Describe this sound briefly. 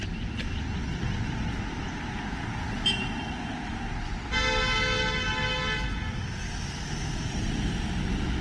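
Busy city street traffic: cars driving past at an intersection.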